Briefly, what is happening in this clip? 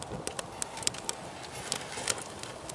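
Wood fire crackling in a homemade ammo-box wood stove, with many sharp, irregular pops over a steady hiss.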